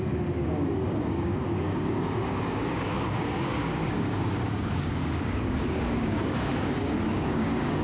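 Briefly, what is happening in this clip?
A field of dirt-track modified race cars at racing speed, many V8 engines running at once in a loud, steady din. Their pitches waver up and down as the cars rev on and off through the turns.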